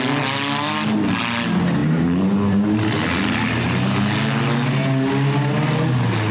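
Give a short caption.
Several demolition derby cars' engines revving up and down at once, their pitches rising and falling over one another, loud throughout.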